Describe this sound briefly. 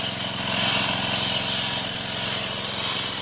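Small single-cylinder petrol engine of a concrete power trowel catching on a rope pull and running steadily at a fast idle after a no-start repair.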